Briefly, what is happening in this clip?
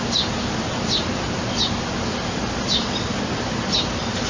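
Eurasian tree sparrow chirping.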